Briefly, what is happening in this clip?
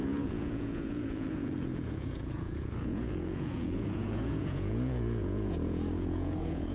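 KTM 450 SX-F's single-cylinder four-stroke engine revving hard, its pitch rising and falling again and again as the throttle is opened and closed.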